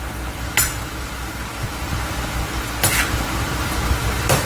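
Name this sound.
frying pan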